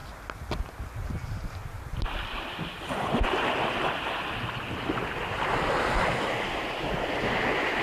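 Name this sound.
ocean waves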